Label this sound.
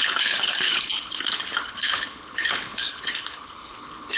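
toy bricks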